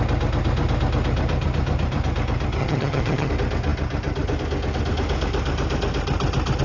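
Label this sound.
boat engine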